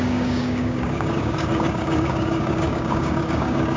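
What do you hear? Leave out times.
A motor running steadily, its hum changing pitch a few times.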